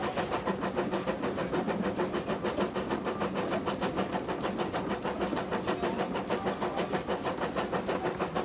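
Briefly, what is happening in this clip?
Small narrow-gauge steam locomotive running, heard from its cab: a rapid, steady rhythm of exhaust beats and running-gear rattle.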